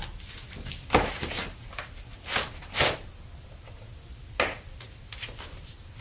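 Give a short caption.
Birman kittens at play: short, quiet rustles and scrabbles of paws on a quilted blanket, several in a row.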